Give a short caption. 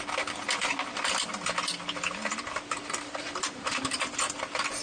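Irregular clicks, taps and light metallic clinking from hands fitting a new defrost heater element into a Samsung fridge-freezer's evaporator, bending its soft aluminium retaining plates back over the element.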